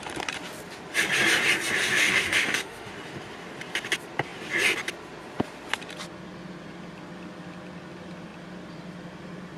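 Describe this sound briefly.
Small hand plane shaving a blank with a yellowheart inlay strip.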